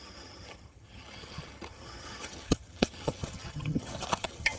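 Scattered sharp clicks and knocks over a faint background hiss, growing busier from about halfway through.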